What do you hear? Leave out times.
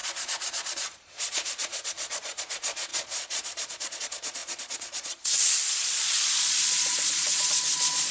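Hand sanding of old weathered wood with a sanding sponge, in quick, rhythmic back-and-forth strokes.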